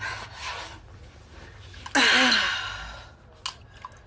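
A woman's loud, long sigh about two seconds in, a breathy exhalation with a falling groan in it, as she sinks back onto a sofa. Softer breaths come before it, and a single click follows.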